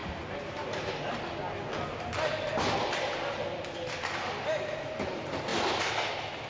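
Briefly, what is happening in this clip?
Inline hockey warm-up: repeated sharp cracks of sticks hitting pucks and of pucks striking the rink boards, coming at irregular intervals, each with a short echo in a large hall.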